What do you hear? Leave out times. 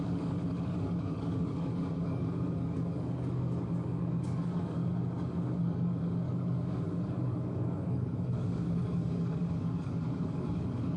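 Dark ambient noise drone played live: a loud, steady low drone made of a few held tones under a dense layer of noise.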